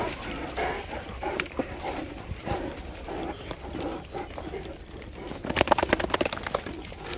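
Dogs, a Great Dane among them, sniffing, tearing and chewing grass as they graze to purge themselves; irregular rustling and chewing, with a burst of rapid crackling about five and a half seconds in.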